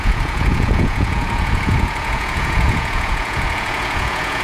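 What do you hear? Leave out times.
Ford Scorpio's 2.9-litre 24-valve Cosworth V6, fitted with BOB camshafts, running at a steady idle.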